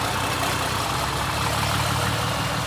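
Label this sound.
truck engine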